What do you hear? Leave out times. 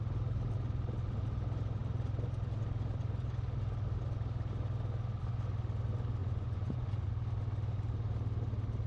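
An ATV's engine running steadily as the quad rides along a dirt track, a constant low hum with no revving.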